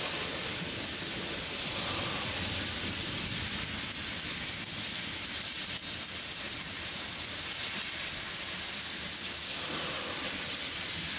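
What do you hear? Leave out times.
Heavy thunderstorm rain pouring down, a dense steady hiss, with low rumbles of thunder.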